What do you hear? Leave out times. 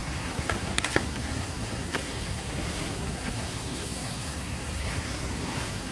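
Outdoor ambience.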